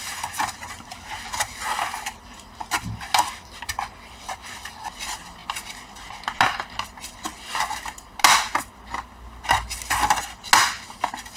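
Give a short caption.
Snap-in plastic clips of an Acer Aspire A315 laptop's bottom cover cracking loose one after another as a plastic opening tool is worked around the edge, with scraping and light clicking between the snaps.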